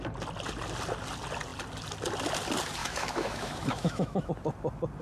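A hooked fish thrashing at the surface beside a kayak, splashing and slapping the water. Near the end comes a quick run of about seven rapid knocks.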